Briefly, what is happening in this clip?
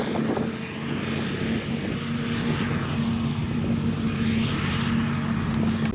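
Claas Jaguar 850 forage harvester running steadily under load as it chops maize, a steady machine hum over a rushing noise, with wind on the microphone.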